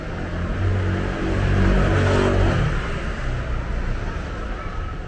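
A motor vehicle drives past close by: its engine grows louder, peaks about two seconds in, then fades away.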